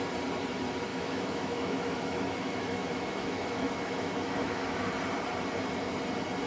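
Bead-blast cabinet running: compressed air and blast beads hissing steadily from the nozzle as they strip old paint off a metal grinder part.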